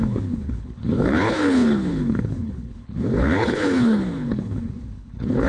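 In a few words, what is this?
motorcycle engine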